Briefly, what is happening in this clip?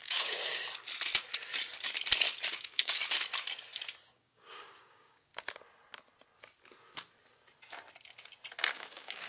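Plastic TOMY toy trains and trucks clattering and rattling on plastic track as they are pushed and tipped over by hand, in three bursts of rapid clicks and knocks with quieter stretches between.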